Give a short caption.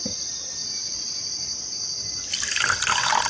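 High, steady insect chorus with a faint regular pulse running throughout.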